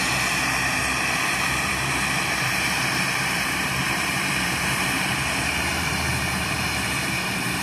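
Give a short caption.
A Lockheed C-130 Hercules's four turboprop engines running steadily as it taxis: an even propeller drone with a low hum.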